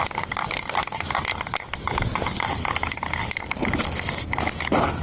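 Aerosol can of spray enamel hissing as paint is sprayed, with many irregular small ticks and crackles over the hiss; the spraying stops near the end.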